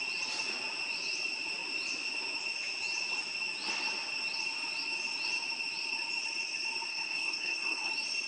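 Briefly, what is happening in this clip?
Forest insects droning in a steady high-pitched buzz, with short rising chirps repeating irregularly over it.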